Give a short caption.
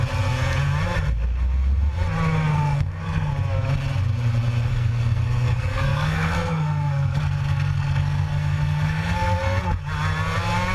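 Gilera kart engine heard from onboard at close range, running hard and changing pitch as the driver comes off and back on the throttle.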